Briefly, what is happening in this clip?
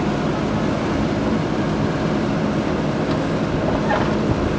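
JCB 3DX backhoe loader's diesel engine running steadily under digging load.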